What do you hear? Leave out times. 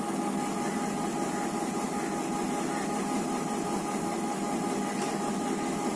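Class M7 diesel-electric locomotive's GM 8-645E two-stroke V8 diesel idling at a standstill.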